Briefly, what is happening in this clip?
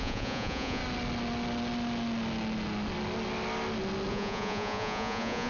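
Suzuki GSX-R1000 K3's inline-four engine at racing speed, heard from on board the bike.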